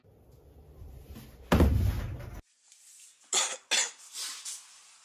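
A deep, heavy hit from the end of the video intro about one and a half seconds in, cut off abruptly. Then, in the bare metal van interior, two short, sharp noises half a second apart, followed by faint scattered handling noises.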